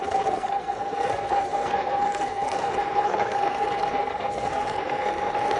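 Overvolted 500 W motor of an E300 electric scooter running at speed, a steady high whine rising slightly in pitch, with wind rushing over the microphone.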